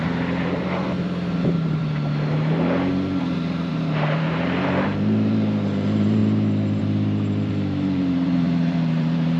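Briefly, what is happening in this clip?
Honda Ridgeline's 3.5-litre V6 engine working up a steep rutted dirt climb, its pitch rising and falling as the throttle is fed on and eased off, with occasional short knocks and scrapes.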